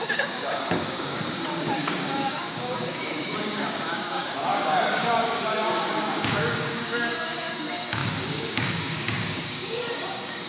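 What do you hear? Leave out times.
Basketball gym during a youth game: indistinct voices of players and spectators echo in the hall, and a basketball bounces on the hardwood floor now and then.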